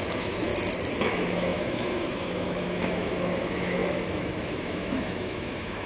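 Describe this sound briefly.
Metal workshop noise: scattered clanks and knocks of steel over a steady hiss and hum of machinery.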